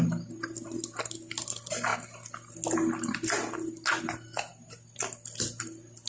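Close-miked wet eating sounds of spicy pork curry with rice: chewing, lip smacks and a quick run of sharp, wet clicks. The loudest click comes a little after the middle.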